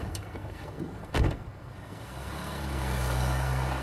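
Car engine running, growing louder over the last two seconds as the car approaches, after a single sharp knock about one and a half seconds in.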